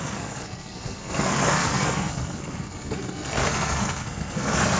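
Plastic ball-pit balls rustling and shifting against each other, swelling three times as they are stirred.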